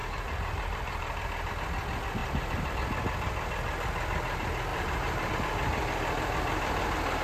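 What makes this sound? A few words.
truck engine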